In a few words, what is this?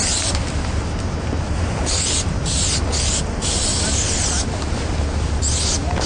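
spray can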